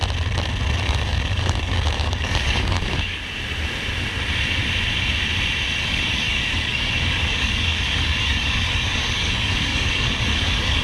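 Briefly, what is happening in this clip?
Freefall wind rushing over a camera microphone, a loud, steady roar.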